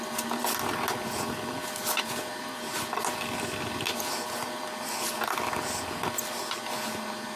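Small, sharp, irregular clicks, roughly one a second: a precision screwdriver bit and tiny screws tapping and seating against a smartphone's metal bracket and frame as the screws are driven in.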